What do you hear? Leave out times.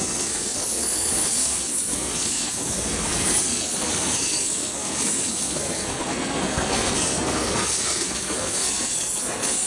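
Freight train's boxcars and tank cars rolling past on steel wheels: a steady clatter of wheels on the rails.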